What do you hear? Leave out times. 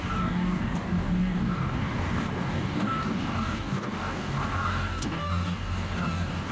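Kubota B2261 compact tractor's three-cylinder diesel engine running steadily as the tractor drives across the dug ground.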